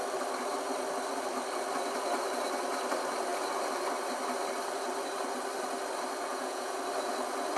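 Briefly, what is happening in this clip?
Small metal lathe running steadily with a steady hum while a flat hand file is held against the spinning copper pipe, scraping its surface.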